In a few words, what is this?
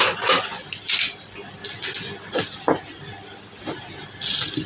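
coins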